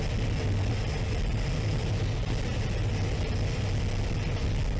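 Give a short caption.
Loud, steady wind howl and whistle from a 50-inch overhead LED light bar on a 2015 Jeep Wrangler JKU at road speed, heard inside the cabin over a low drone of tyres and engine. Wind catching the light bar's bare fins causes the howl.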